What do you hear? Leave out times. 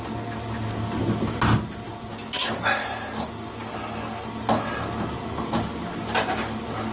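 Scattered clicks and knocks of a screwdriver and fingers working at a plastic LED ceiling light fitting and its screw terminal connector block.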